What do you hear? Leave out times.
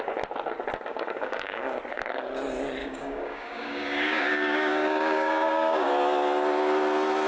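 Rally cars at speed on a tarmac stage. A passing car's engine gives way to a run of sharp, irregular cracks and pops.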